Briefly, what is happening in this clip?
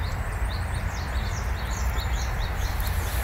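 Small birds chirping in repeated short runs of high notes over a steady low background rumble, with a few brief rustles.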